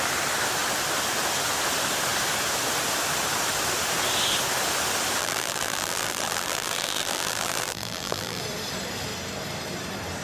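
Steady rushing hiss of water spraying from lake fountains. It cuts off abruptly about seven and a half seconds in to a quieter outdoor background.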